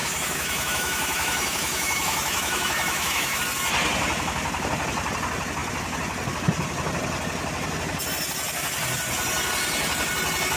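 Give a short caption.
Homemade bandsaw sawmill running, its engine droning steadily while the blade saws teak into boards. The sound shifts abruptly several times.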